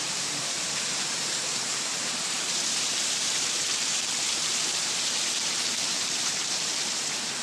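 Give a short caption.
Heavy rain pouring down in a steady hiss.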